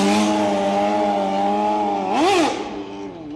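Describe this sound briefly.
Motorcycle engine running hard as it wheelies past close by.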